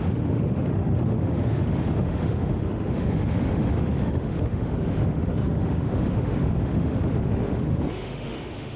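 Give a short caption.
Wind buffeting the microphone on the deck of a sailboat under way, over the rush of water.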